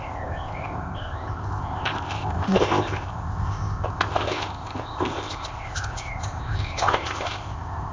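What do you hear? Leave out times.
Lake water splashing and sloshing in a string of short bursts.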